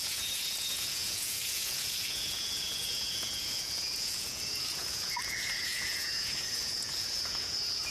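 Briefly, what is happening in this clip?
Tropical rainforest ambience: a steady high-pitched insect drone throughout.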